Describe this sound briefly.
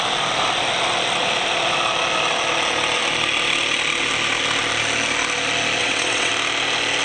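Jigsaw sawing a curve through a thick solid-wood tabletop.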